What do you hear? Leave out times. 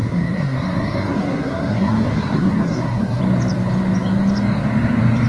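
Articulated diesel railcar ATR100 009 approaching from a distance: a low, steady engine hum that slowly grows louder as it nears.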